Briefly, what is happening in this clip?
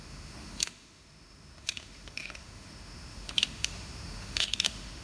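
Screwdriver blade clicking and scraping against the steel end plate and housing of an inline PE diesel injection pump as it pries the plate off, a series of sharp, irregular metal clicks.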